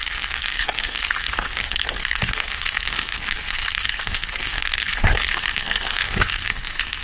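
Dense, continuous crackle of many tiny clicks heard through hydrophones in shallow sea water. The recordists take it for shellfish pumping as they filter-feed at a favourable tide. Two deeper thumps come in the latter half, over a low steady rumble.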